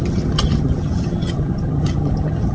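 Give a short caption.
Steady low hum of a car idling, heard from inside the cabin, with a few small clicks and crunches from eating salad greens with a fork.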